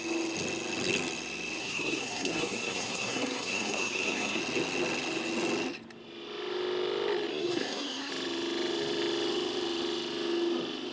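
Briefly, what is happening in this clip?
Bedan cutting into a spinning wooden blank on a wood lathe, bringing a tenon down to 3/4 inch with an open-end wrench held against it as a sizing gauge.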